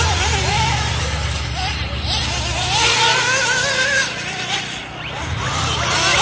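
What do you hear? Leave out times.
Nitro engine of a 1/8-scale RC buggy (Alpha Dragon 4) running at high revs, its pitch rising and falling quickly with the throttle through the laps.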